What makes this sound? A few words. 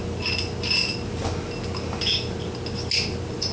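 metal tubing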